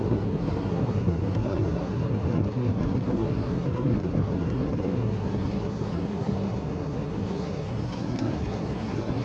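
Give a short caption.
Honda Forza 300 scooter's single-cylinder engine running while riding, its note rising and falling with the throttle, over steady wind rush on the microphone and the hiss of tyres on a wet road.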